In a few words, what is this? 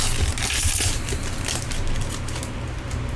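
foil wrapper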